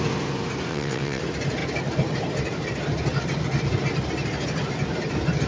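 Massey Ferguson 186 combine harvester running while cutting wheat, heard from the operator's seat: its Perkins A4.212 four-cylinder diesel runs steadily, with an uneven rattle from the working machinery over it.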